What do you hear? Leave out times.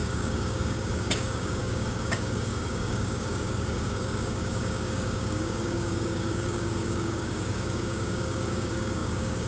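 Steady mechanical hum of the shaking rig vibrating a plastic tub of sand, running without a break.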